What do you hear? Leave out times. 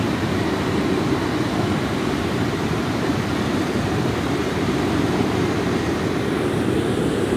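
River water pouring over a low concrete dam spillway: a steady rush of whitewater that holds even throughout.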